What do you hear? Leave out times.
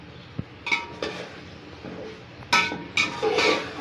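Metal ladle clinking and scraping against the side of a large metal cooking pot while stirring chicken pieces in masala. There are about five sharp clinks at uneven intervals, some with a short metallic ring.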